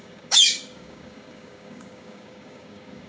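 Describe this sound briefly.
Rose-ringed parakeet giving short, shrill squawking calls.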